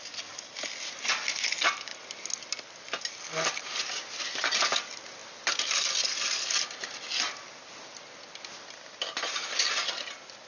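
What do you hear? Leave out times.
Irregular scraping and clinking of utensils against cookware, in short uneven strokes.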